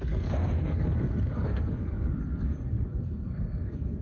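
Blast from the Beirut port ammonium nitrate explosion reaching a phone's microphone: a sudden bang at the start, then a steady, deep roar of noise.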